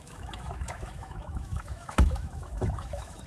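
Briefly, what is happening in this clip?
Canoe moving on a lake: wind rumbling on the microphone, water trickling and splashing along the hull, and a few sharp knocks.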